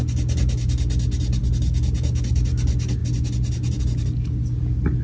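Derwent Lightfast coloured pencil rubbed quickly back and forth on paper, a fast even run of short strokes shading a colour swatch, which stops about four seconds in. A couple of light taps follow near the end.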